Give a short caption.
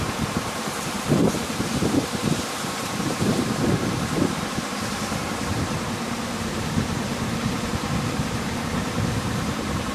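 Motor boat engine running steadily under way.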